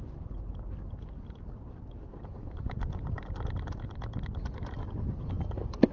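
City street ambience: a low steady rumble with many small scattered clicks that get busier in the second half, and one sharp click near the end.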